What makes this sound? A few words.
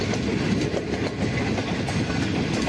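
passenger train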